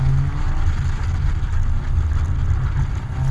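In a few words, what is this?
car engine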